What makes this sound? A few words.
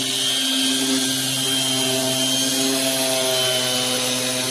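polisher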